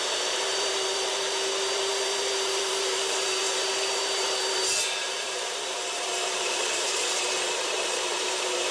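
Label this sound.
chop saw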